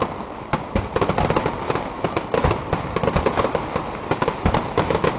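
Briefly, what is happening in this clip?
Aerial fireworks display: a dense, unbroken barrage of shell bursts, bangs and crackles.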